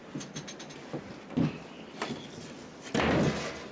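A few short knocks on the wooden blind, then a heavy thump a little over three seconds in: the hinged plywood floor hatch of a hunting blind dropping shut.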